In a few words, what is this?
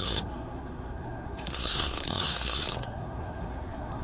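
fishing reel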